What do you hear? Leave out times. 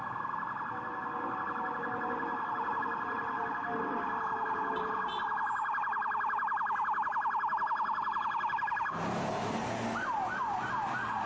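Emergency-vehicle siren, likely a police car, changing pattern.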